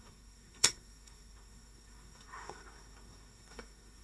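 One sharp click about a second in as the Silvercrest DAB kitchen radio is switched on at its front-panel button, followed by a much fainter click near the end.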